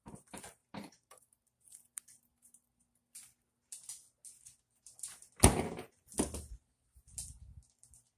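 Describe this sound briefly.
Refrigerator and pantry doors being opened and shut, a string of clicks, knocks and rustles from handling them.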